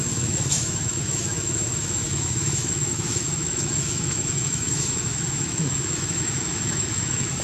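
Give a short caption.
Steady low rumble with a faint, constant high-pitched whine above it.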